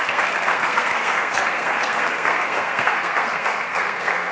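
Small audience applauding steadily after a lecture ends.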